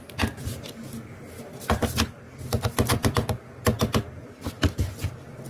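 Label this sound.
pc fan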